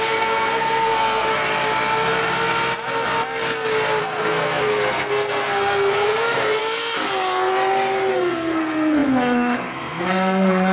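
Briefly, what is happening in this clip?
Drift car's engine held at high revs while its rear tyres spin and squeal through the slides. The revs dip and climb back several times as the throttle is worked.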